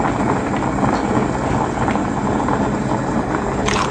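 Steady bubbling and hiss of a pot of fish soup boiling hard on the stove. A light knock comes near the end.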